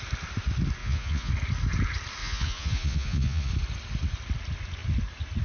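Water pouring in a thin stream from a plastic bottle into a steel bowl of dry spice powder and flour, trickling and splashing. An uneven low rumble runs underneath.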